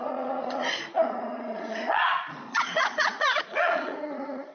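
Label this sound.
dog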